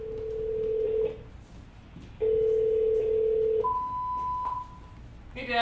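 Telephone ringback tone heard through a handset: two long, low tones, the second one cut short. A higher single beep follows it about three seconds in.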